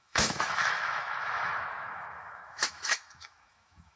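A 12-gauge Remington 870 pump shotgun fires a single sabot slug: one loud sharp crack whose echo rolls on and fades over about two seconds. About two and a half seconds after the shot come two sharp clacks a quarter second apart, the pump action being worked back and forward.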